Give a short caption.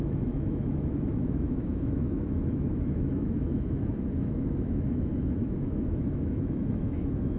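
Steady cabin noise inside an Airbus A330-200 on approach: an even, deep rumble of the engines and airflow heard from a window seat near the wing, with a faint steady high whine above it.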